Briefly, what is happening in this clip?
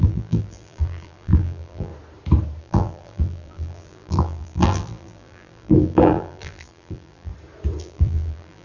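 Raw chicken drumsticks being handled and set down on a bamboo cutting board.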